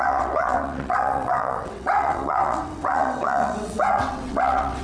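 A dog barking over and over, about two barks a second, stopping shortly before the end.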